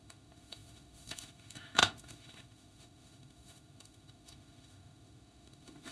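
Foil trading-card pack wrapper being handled and torn open, crinkling quietly, with one sharp crackle about one and a half seconds in.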